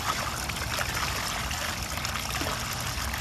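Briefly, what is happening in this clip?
Water trickling steadily over a small rock spillway out of a pond.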